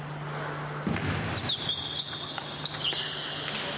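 Table tennis ball clicking off the rackets and table in a rally, a quick run of sharp knocks starting about a second in, with high shoe squeaks on the hall floor through the second half over a steady low hum.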